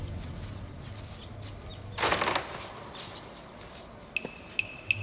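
A rustle of dry brush and twigs from someone moving through undergrowth, loudest about two seconds in, over a low steady hum. Near the end a high, steady chirring with regular ticks begins.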